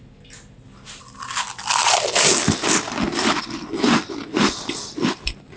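A person biting into and chewing a mouthful of crunchy puffed snacks. After a short pause, the crunching starts about one and a half seconds in, is loudest at the first bites, and goes on as a rapid run of crunches until just before the end.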